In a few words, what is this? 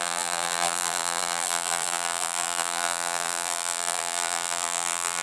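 vacuum cleaner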